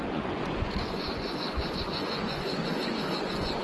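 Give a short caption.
Shallow mountain river running steadily, with splashing as a wild brown trout is netted and handled.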